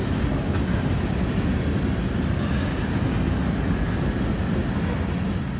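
Freight train of covered hopper cars rolling past: a steady rumble of steel wheels on the rails.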